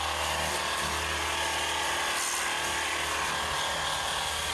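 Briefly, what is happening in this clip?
Cordless pressure washer running and spraying water onto metal grill plates in a sink, in long bursts with short pauses between.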